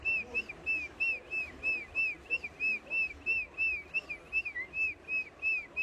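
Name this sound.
dog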